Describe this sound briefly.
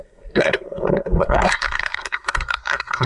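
A faint steady hum with the camera underwater.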